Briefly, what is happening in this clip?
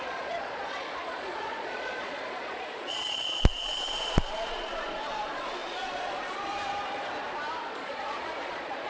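Crowd chatter echoing in an indoor pool hall during a backstroke start.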